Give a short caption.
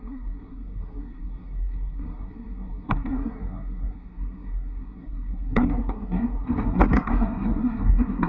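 Running noise picked up by a camera on a trolleybus's trolley pole: wind rushing over the microphone and the pole's collector shoes sliding along the overhead wires, with sharp clicks as the shoes pass fittings on the wire.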